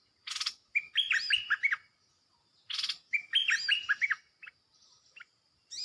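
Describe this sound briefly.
Stripe-throated bulbuls singing.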